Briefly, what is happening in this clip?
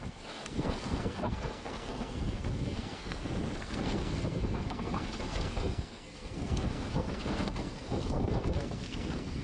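Wind rushing over the microphone and a mountain bike's tyres rolling fast over dirt singletrack, with many small knocks and rattles from the bike over the rough trail.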